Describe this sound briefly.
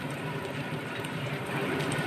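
Battered paneer pakoras deep-frying in hot oil in a kadhai: a steady sizzle with scattered crackles and pops.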